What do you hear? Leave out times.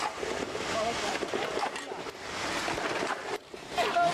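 A machine engine runs steadily with people talking over it.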